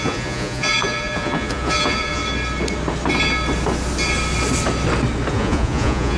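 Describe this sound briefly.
Whistle of 1923 ALCO steam locomotive #97 blowing the grade-crossing signal: long, long, short, long.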